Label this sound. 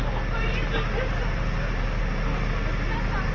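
Tesla coil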